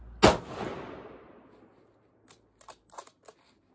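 A single rifle shot from a 6.5 Creedmoor Tikka T3x TAC A1, sharp and very loud, its echo dying away over about a second and a half. A few light clicks follow two to three seconds in.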